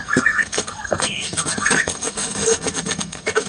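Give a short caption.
Hands laying a strip of brown tape along a styrofoam fuselage and pressing it down.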